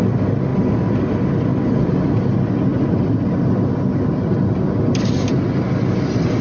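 Steady engine and tyre rumble heard inside the cabin of a moving car, with a brief faint hiss about five seconds in.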